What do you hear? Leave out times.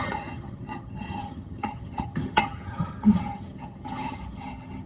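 Steel clutch pressure plate clinking and scraping against the flywheel as it is turned by hand to line its holes up with the locating pins.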